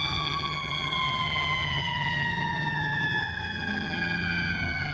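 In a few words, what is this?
ambulance siren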